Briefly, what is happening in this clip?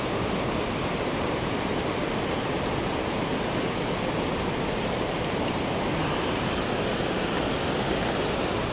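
Steady rushing of flowing river water, an even noise that holds at the same level throughout.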